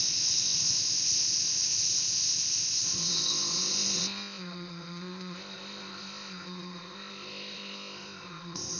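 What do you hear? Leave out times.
Chorus of summer-evening insects, crickets or similar, as a steady high-pitched trill.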